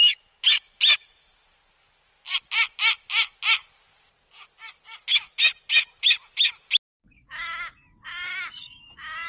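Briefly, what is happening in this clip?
Animal calls in two parts.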